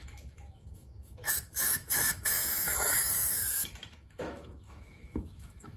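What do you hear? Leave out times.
Aerosol can of brake cleaner spraying into a corroded spark plug wire: several short hissing spurts.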